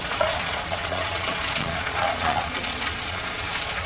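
Tomato paste sizzling in hot oil over frying onions in a nonstick pan, stirred and spread with a wooden spatula, with a few faint scrapes.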